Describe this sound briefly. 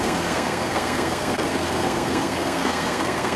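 Tractor engine idling steadily, with no change in speed.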